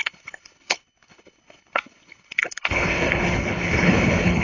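A few sharp, scattered crackles of a plastic snack packet pressed under a car tyre. About three seconds in, a steady car engine idle with outdoor background noise sets in.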